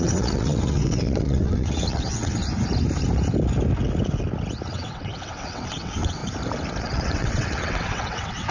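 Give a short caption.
SkyRC SR5 1/4-scale RC dirt bike's electric motor whining, rising and falling in pitch as the bike speeds up and slows on the dirt track, with wind gusting on the microphone.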